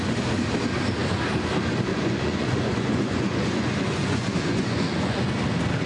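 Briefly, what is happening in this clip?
Freight cars of a mixed manifest train (flatcars, boxcars, hoppers and tank cars) rolling steadily past: a continuous rumble and rattle of steel wheels on rail, with no change in level.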